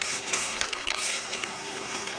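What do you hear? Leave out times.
Scissors cutting through a plastic poly shipping mailer: irregular snips and crinkling of the plastic.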